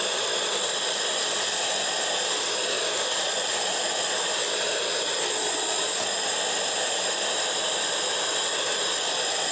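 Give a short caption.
Bissell 3-in-1 stick vacuum running steadily with a high motor whine, its floor nozzle pushed back and forth over a shag rug to suck up Cheerios.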